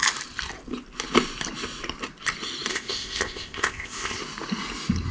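A person biting into a slice of pizza and chewing it with the mouth close to the microphone: irregular small crunches and wet mouth clicks.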